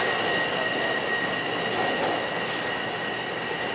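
Long Island Rail Road M7 electric train rolling slowly into the station as it brakes, with a steady high squeal and a few light clicks from the wheels.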